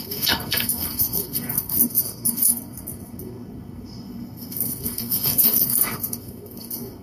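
Two dogs, a blue pit bull and a small black-and-tan dog, moving about together on concrete: two spells of irregular scraping and clicking, one starting just after the beginning and one in the middle, with a couple of sharp clicks.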